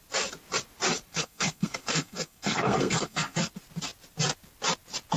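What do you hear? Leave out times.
A paintbrush working paint onto a furniture piece.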